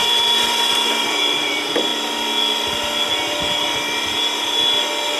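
Tormach PCNC 1100 CNC mill running steadily with its enclosure door shut, a whine of several steady tones from the spindle and drives, as a 2 mm stub drill cuts small holes in a steel block.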